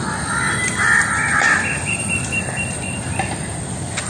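A crow cawing twice in the first half, with a single sharp click at about one and a half seconds in, over faint outdoor background.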